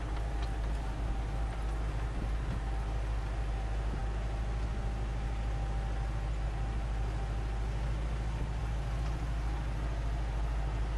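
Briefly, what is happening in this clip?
McCormick tractor's diesel engine running steadily, heard from inside the cab, with a thin steady whine over the low rumble.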